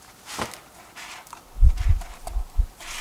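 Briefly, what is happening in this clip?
A metal pick tool scraping and clicking against an oil filter housing's centre tube as an old rubber O-ring gasket is prised off, with gloved hands rubbing.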